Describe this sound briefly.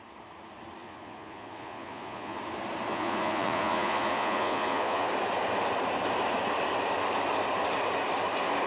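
Freight train of hopper wagons passing close by.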